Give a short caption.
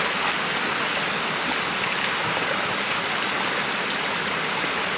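Stream water running through a beaver dam of gnawed sticks: a steady, even rush of flowing water.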